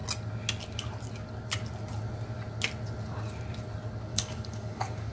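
A person chewing a mouthful of corn dog close to the microphone with the mouth closed: scattered faint wet smacks and clicks, about one every second or so.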